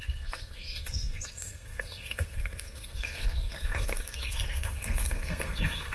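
Wood fire crackling inside a cob oven, with scattered sharp pops and one louder pop about three and a half seconds in, over a low rumble.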